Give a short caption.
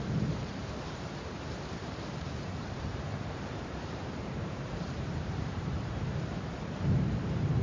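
Steady rain falling through a thunderstorm, with low rolling thunder.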